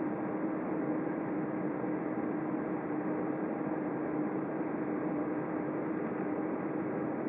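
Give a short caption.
Steady cabin noise inside a taxiing Airbus A320: an even rush of engine and air noise with a constant low hum.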